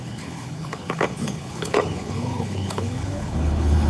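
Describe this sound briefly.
A few sharp clicks of metal motorcycle handlebar parts being handled.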